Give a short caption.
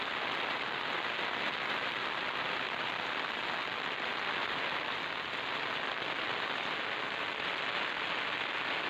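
Heavy monsoon rain falling steadily on wet ground and puddles, a dense, even hiss.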